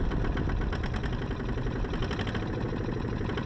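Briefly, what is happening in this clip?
Two-wheel walking tractor's single-cylinder diesel engine running under load as it pulls a laden trailer through mud.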